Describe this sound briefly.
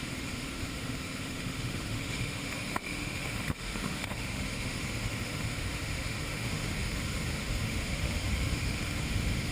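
1931 Indian 101 Scout's flathead V-twin engine running steadily as the motorcycle cruises at road speed.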